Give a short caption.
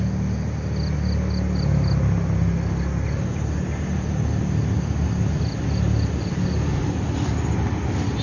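Outdoor ambience.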